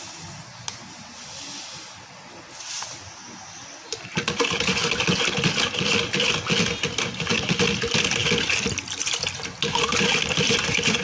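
Powdered drink mix pouring through a small metal strainer with a soft hiss; about four seconds in, an electric hand blender switches on and runs steadily in the liquid, mixing the powder into the water.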